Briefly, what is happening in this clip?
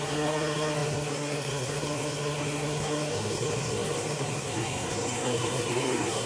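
DJI Phantom Vision 2 quadcopter hovering close by, its four electric motors and propellers giving a steady buzz of several tones that waver slightly in pitch now and then.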